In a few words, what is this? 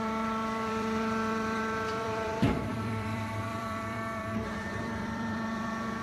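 hydraulic pump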